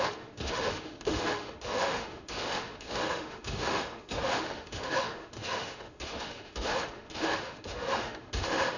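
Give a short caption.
A stiff brush scrubbing blood cockles in a stainless steel bowl of water.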